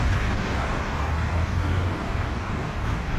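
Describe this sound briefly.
Wind buffeting the microphone in uneven low rumbles over a steady outdoor rush of noise.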